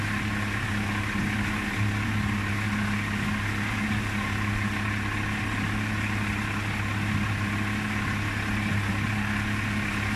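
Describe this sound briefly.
Small boat's engine running steadily with a constant hum, unchanging throughout.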